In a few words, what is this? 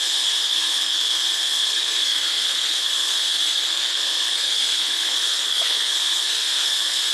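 hiss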